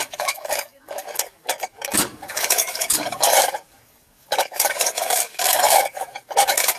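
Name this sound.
metal clinking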